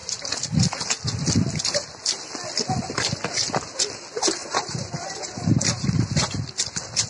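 Footsteps on a muddy dirt road: many irregular short steps, with children's voices faint in the background.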